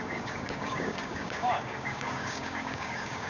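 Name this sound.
honk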